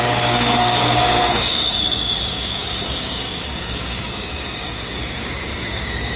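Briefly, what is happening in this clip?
Factory machinery on a panel production line.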